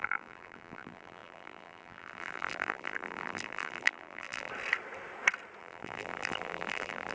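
Bicycle rolling along a gravel path: steady tyre crunch and rattle, growing louder about two seconds in, with two sharp knocks about four and five and a half seconds in.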